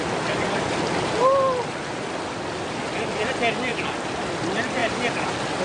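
River water rushing and churning over rocks around people sitting in the current, a steady splashing roar. A short call rises and falls about one and a half seconds in, and faint voices come and go later.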